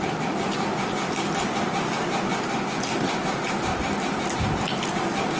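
Close eating sounds: chewing and mouth smacking, with fingers working rice on steel plates and scattered small clicks of a spoon against metal, over a steady background hiss.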